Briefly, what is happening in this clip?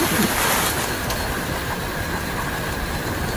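Soft rustling of a cloth bag and dry grass as a northern quoll is let out onto the ground.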